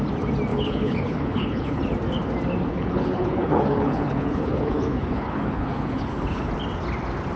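Steady rumble of road traffic and a distant commuter train passing, with small birds chirping repeatedly over it.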